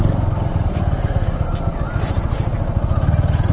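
Motorcycle engine running steadily at low revs, with a fast, even low pulsing.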